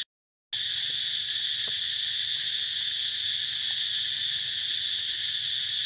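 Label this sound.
insects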